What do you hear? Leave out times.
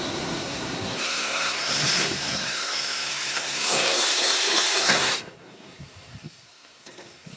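Ridgid cordless drill running in spurts as it bores through the thin metal frame of a glazed lid, its whine changing pitch.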